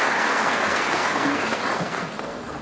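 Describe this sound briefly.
Audience applauding.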